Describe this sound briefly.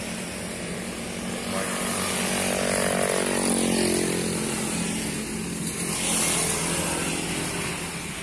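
Road traffic passing close by.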